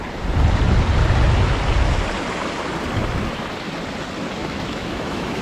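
Creek water rushing over a small rock ledge, a steady hiss. Wind buffets the microphone with a low rumble from about half a second in until a little past two seconds.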